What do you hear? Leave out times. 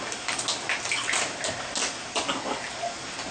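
Water lapping and dripping in an inflatable birth pool: many small splashes and drips.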